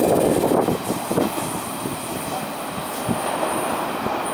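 JNR 115 series electric train passing: the last car rolls by close at the start, then the wheel and track noise drops off about a second in as the train pulls away, with a few sharp clacks from the wheels on the rails.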